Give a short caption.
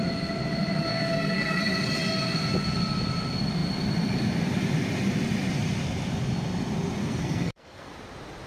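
Historic train with a BFe 4/4 railcar and old coaches rolling past close by, its wheels rumbling and rattling louder as the coaches pass.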